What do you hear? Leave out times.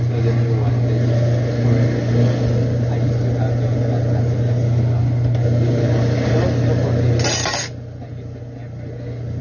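Horizontal masticating juicer running with a steady low motor hum as produce is pushed down the chute and ground by the auger.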